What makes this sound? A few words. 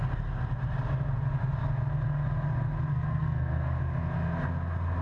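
race truck engine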